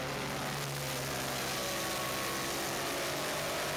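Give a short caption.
A pack of racing go-kart engines running flat out on a dirt oval, several at once.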